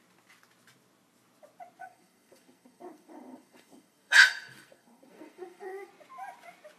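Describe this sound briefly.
Five-week-old Chinese Crested puppies playing: small grunts and growls.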